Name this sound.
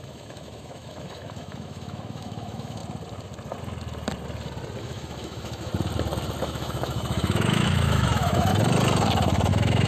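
motorcycle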